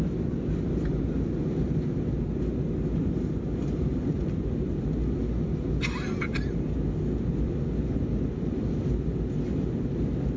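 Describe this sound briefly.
Steady cabin drone of an Airbus A320 in flight, heard from a window seat by the wing: low, even engine and airflow noise as the jet heads in to land.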